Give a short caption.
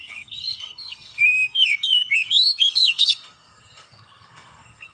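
Oriental magpie-robin singing.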